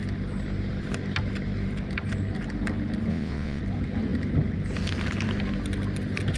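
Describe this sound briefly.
Scattered clicks and scrapes of a knife being worked against a spinning fishing reel in the hand, over a steady low hum.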